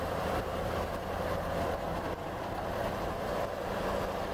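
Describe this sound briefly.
Waukesha F817G gasoline engine of a vintage International fire engine under way, heard from the cab, with road and wind noise.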